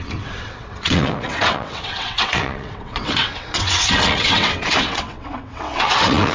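Scrap being handled and loaded: an irregular string of knocks, clatters and scrapes, with the loudest bang near the end.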